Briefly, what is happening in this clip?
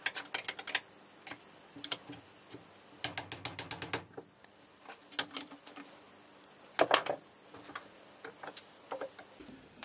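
Metal-on-metal clicking and scraping from hand tools working the brass WW1 British No. 80 artillery fuse clamped in a steel vise, as its pins and ring are pried and turned. There are several short bursts of rapid ratchety clicks and scattered single clicks.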